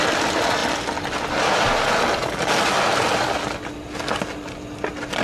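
Dry macaroni and cheese mix poured from a pouch into a pot of water: a rushing rattle of pasta and powder. It comes in surges at the start and about one and a half and two and a half seconds in, then a few light ticks.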